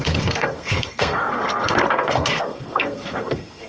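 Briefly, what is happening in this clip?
A fox and a cat play-fighting: scuffling and scratching with paws on a wooden board, mixed with short, throaty animal sounds from the fox, coming in irregular bursts.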